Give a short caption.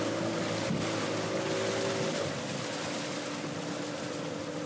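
Motorized canoe's engine running steadily over the hiss of water and air.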